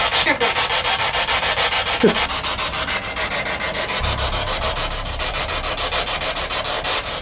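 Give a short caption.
Spirit box radio scanner sweeping through stations: a steady, rapidly chopping hiss of static from its small speaker, thin with little low end.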